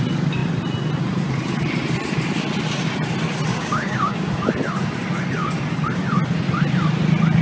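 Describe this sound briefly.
Steady city street traffic.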